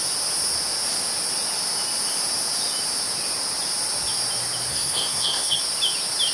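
Steady high-pitched drone of an insect chorus, with a run of short repeated chirps, about four a second, coming in around two-thirds of the way through.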